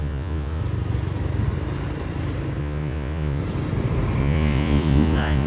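Steady low rumble of a motorbike ride: engine and road noise, growing a little louder and brighter near the end.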